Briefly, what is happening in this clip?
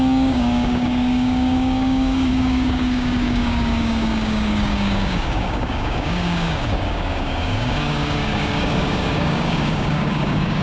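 Sport motorcycle engine heard from on board at track speed, over wind rush.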